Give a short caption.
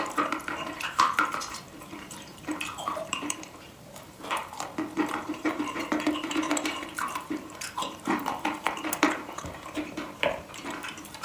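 Chalk being bitten and chewed: a run of crisp crunches and clicks with softer, wetter chewing between them.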